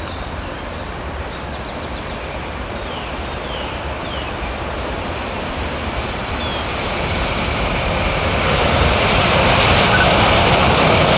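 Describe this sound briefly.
Express passenger train hauled by a Škoda class 350 electric locomotive approaching and passing close by, growing steadily louder to a peak. Its wheels clatter rhythmically over the rail joints as the coaches go past.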